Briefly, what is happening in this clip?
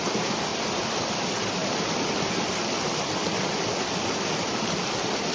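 Pond water rushing and churning through a breach in a peat beaver dam as the pond drains. A steady, unbroken rush of water.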